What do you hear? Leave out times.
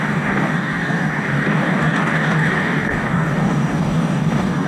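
Steady rush of water and wind around a sailboat under way.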